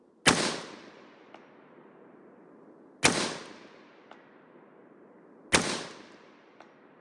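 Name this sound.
rifle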